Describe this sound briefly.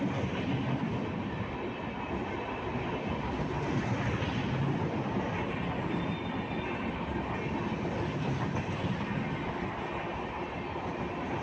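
Express train of red LHB passenger coaches running through at speed.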